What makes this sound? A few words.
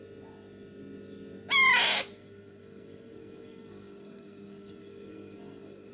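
parrot chick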